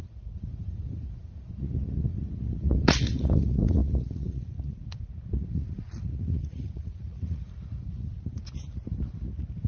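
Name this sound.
gunshot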